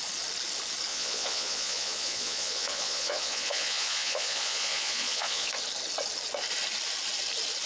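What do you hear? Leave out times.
Shallot, garlic and black-pepper pan sauce sizzling in a hot cast-iron skillet.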